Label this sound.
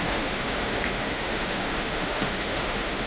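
rain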